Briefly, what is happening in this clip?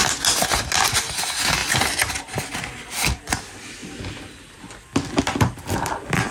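Paper rustling and crinkling as banknotes and paper envelopes are handled.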